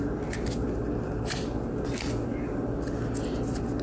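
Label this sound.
card pack wrapper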